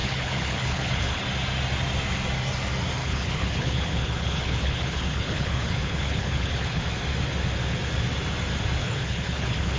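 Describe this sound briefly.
Cessna 208 Caravan's PT6A turboprop engine and propeller droning steadily, heard from inside the cabin as the aircraft taxis.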